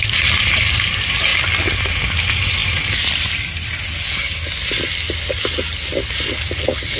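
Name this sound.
frying oil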